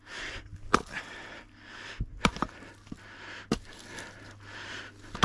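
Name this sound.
wood splitting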